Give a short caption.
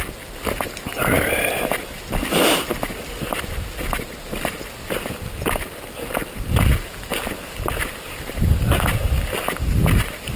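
Footsteps crunching on a gravel dirt road at a steady walking pace.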